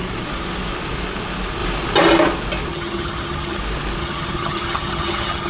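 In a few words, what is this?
stirring pan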